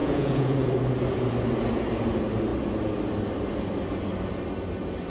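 Moscow Metro 81-717.5/714.5 'Nomernoy' train running along the platform, its low hum falling slowly in pitch and easing off in loudness as it slows.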